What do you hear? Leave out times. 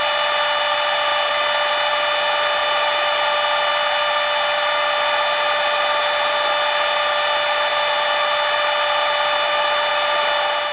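Drill press running steadily with a constant whine as a large bit bores a hole into a pallet-wood block.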